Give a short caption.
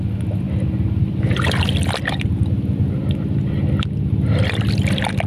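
Muddy paddy water sloshing and gurgling in a few short splashes at an eel's burrow, where a hooked eel is still pulling on the line, over a steady low hum.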